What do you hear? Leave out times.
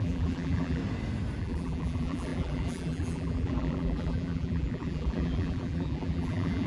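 Double-stack intermodal container well cars rolling past close by: a loud, steady rumble of steel wheels on rail with a continuous clickety-clack of wheels clattering over the track.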